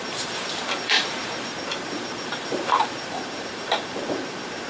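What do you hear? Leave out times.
Light scattered clicks of wooden toothpicks being dropped into a small turned wooden box and the box being handled.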